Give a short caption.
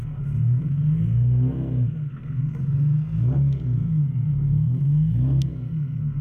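Engine of an engine-swapped Nissan 350Z heard from inside the cabin on a first drive, its note rising and falling again and again as the throttle is worked.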